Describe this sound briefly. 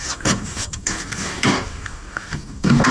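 Metal parts of an air-conditioning unit being worked apart by hand: a string of clanks, knocks and rattles.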